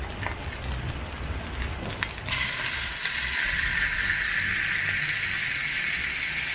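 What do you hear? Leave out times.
Steak sizzling over an open wood campfire, a dense hiss with a few crackles. The sizzle changes abruptly between edited shots.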